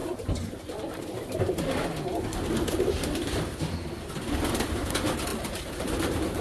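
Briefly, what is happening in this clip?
A loft full of domestic pigeons cooing continuously, with scattered short rustles and knocks, in an enclosed room.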